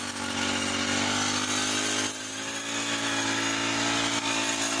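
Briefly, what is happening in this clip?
Backpack brush cutter fitted as a wheat reaper.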